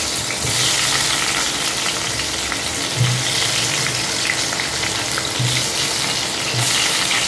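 Potato pieces coated with salt and turmeric sizzling in hot mustard oil in a non-stick kadai, a steady frying hiss. A few soft low thuds come as more pieces are set into the pan, and the sizzle grows louder for a moment near the start and again near the end.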